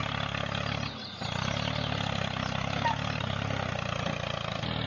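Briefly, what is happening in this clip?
A vehicle engine or motor running steadily, with the sound briefly dipping a few times.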